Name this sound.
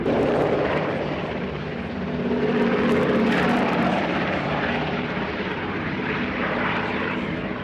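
propeller aircraft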